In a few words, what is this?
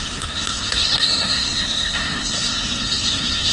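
hammer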